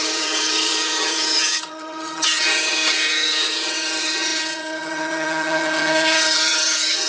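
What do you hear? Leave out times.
Industrial wood planer running and planing pine boards, a steady mechanical whine under the hiss of the cutters, with two brief dips.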